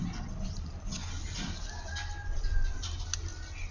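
Leaves and stems rustling and snapping as garden plants are picked by hand, with a bird calling in the background.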